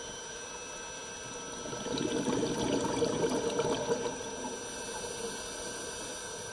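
Underwater recording: a rush of exhaled scuba bubbles bubbling and crackling with many small pops for about two and a half seconds, starting about two seconds in, over a steady faint hiss.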